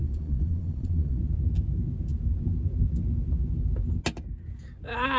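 Campfire crackling: sparse sharp pops and one louder snap about four seconds in, over a low steady rumble.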